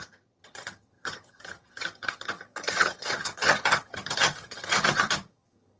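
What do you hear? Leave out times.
Rapid, irregular clicking and clattering of small hard objects being handled.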